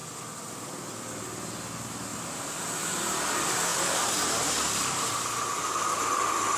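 A passing road vehicle, its noise growing steadily louder through the first half and staying loud near the end, with a steady tone coming in over it late on.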